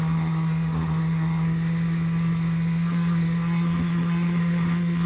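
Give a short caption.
A .90-size four-stroke nitro (glow) engine on an RC airplane running steadily in flight, heard from on board the aircraft.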